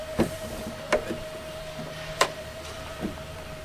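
A few scattered knocks and clicks, one a little past the middle louder than the rest, as a person climbs out of an aircraft's access hatch, bumping against the panel and step. A steady hum runs underneath.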